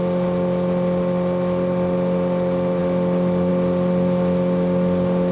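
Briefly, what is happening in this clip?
Boat's outboard motor running at a steady speed, one even drone that holds its pitch throughout.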